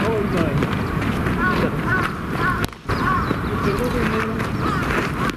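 People's voices talking and calling out, with a brief drop-out in the sound just past halfway.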